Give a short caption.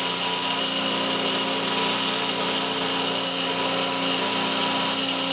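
X-Carve CNC router at work.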